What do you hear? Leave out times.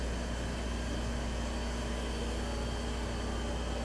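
Steady hum and low rumble of background machinery.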